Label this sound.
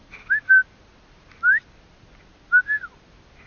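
human whistle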